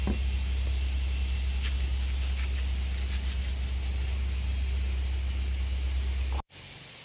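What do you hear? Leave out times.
A steady high-pitched insect chorus, like cicadas or crickets, with a few light clicks and knocks from handling food and a knife.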